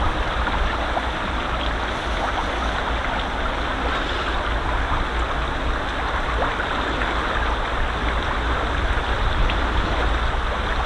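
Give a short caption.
Steady rushing of flowing stream water, with a few faint knocks and rustles of handling.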